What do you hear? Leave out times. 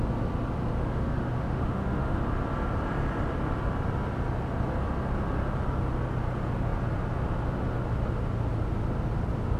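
Honda ADV 160 scooter's single-cylinder engine running steadily while riding, with road and wind noise.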